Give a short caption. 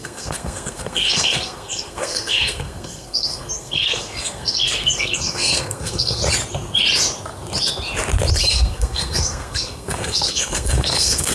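Guinea pigs chewing and tearing at fresh plants.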